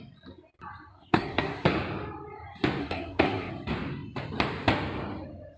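Boxing gloves striking focus mitts in quick combinations: about eight or nine sharp smacks after a quieter first second, each echoing off concrete.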